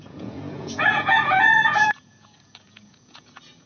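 A rooster crows once, loud, about a second in, its call stepping up in pitch. It is cut off abruptly about two seconds in, leaving a much quieter background.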